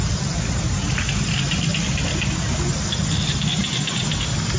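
Insects droning with a steady, high-pitched tone, with scattered short chirps over a low, steady rumble.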